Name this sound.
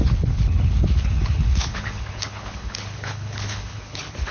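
footsteps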